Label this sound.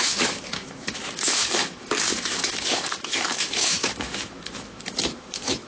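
slime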